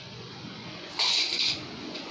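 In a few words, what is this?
clicks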